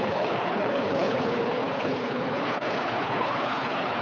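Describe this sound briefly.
Storm wind howling.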